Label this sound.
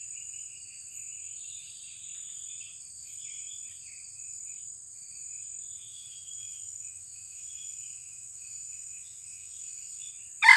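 rooster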